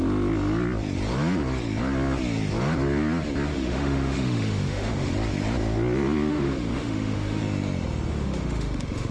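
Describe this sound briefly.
Off-road motorcycle engine revving hard, its pitch climbing and dropping again and again as the throttle is worked.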